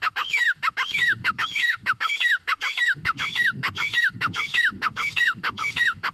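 Grey francolin calling: a rapid string of shrill, repeated notes, about two a second, each sliding down in pitch, stopping abruptly near the end.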